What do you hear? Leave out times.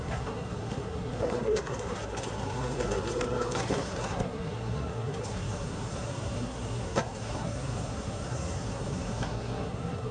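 Ford F450 Super Duty's 6.4-litre V8 turbo diesel idling while the Snow Dogg plow's hydraulic pump runs in repeated spells, a steady whine that shifts in pitch as the blade is angled and raised, with sharp clicks as it starts and stops.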